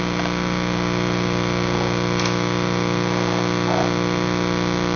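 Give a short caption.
Steady electrical mains hum with a buzz of many overtones over quiet room tone, with a few faint clicks.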